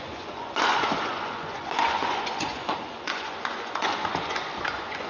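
Badminton rackets striking a shuttlecock in a rally: sharp cracking hits about once a second, alternating between the two players. The loudest comes about a second in and rings briefly in the hall.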